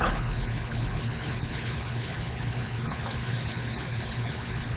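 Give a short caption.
Sliced onions sizzling steadily in hot oil in a nonstick pot, frying toward golden brown as they are stirred with a silicone spatula.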